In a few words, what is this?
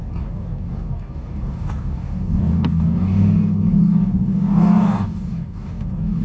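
boat motor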